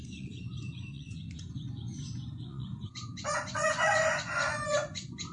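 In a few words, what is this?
rooster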